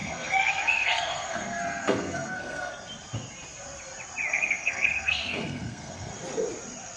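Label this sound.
rooster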